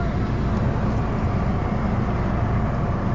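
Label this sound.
cat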